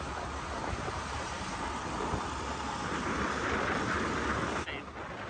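Wind rushing over the microphone with the motorcycle's engine and road noise while riding on the highway; the wind hiss eases suddenly about four and a half seconds in.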